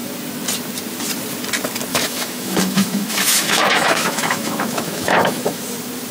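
Sheets of paper being handled and shuffled: a faint run of soft rustles and crinkles, busiest about three and a half seconds in, with one more rustle about a second later.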